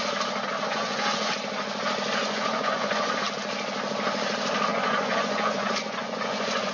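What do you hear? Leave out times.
A diesel-engine-driven drum cement mixer runs steadily. The engine's constant note sits under a continuous gritty rattle of gravel, sand and cement tumbling in the turning drum.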